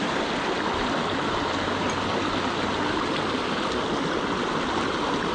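Shallow rocky creek running steadily over riffles, an even rush of water.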